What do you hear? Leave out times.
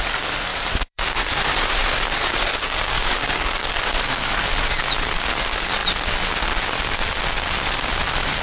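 Steady hiss of heavy monsoon rain falling, mixed with the rush of fast-flowing muddy floodwater.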